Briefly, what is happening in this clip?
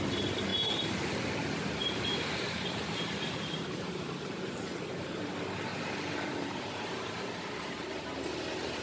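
Steady road traffic running close by, with the engines of passing cars swelling and easing.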